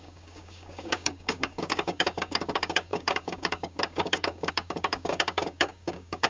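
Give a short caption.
Fingertips tapping and drumming on the plastic casing of a Canon all-in-one printer, in quick irregular runs of taps broken by a couple of short pauses, over a steady low hum.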